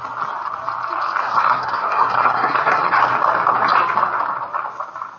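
Concert audience applauding at the end of an orchestral piece, building for a couple of seconds and then dying away. It is heard on an old radio broadcast recording with a low steady hum underneath.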